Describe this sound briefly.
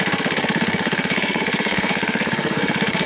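Wheel Horse garden tractor engine running steadily at an even speed.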